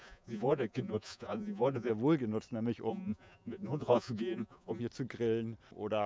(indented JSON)
{
  "description": "ungeordnete und glatte flächen im öffentlichen raum. eine grosse rasenfläche ist zu einer baustelle geworden...",
  "latitude": "53.52",
  "longitude": "9.98",
  "altitude": "1",
  "timezone": "Europe/Berlin"
}